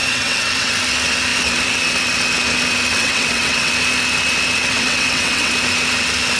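Mitochiba CH100 electric food chopper running steadily, its motor giving an even, high whine as the blades churn a wet spice paste.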